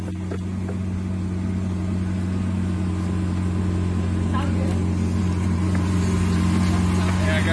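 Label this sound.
car engine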